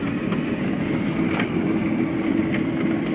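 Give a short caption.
Airliner cabin noise as the jet rolls along the ground after landing: a steady rumble of the engines and wheels, scattered with small rattles and clicks.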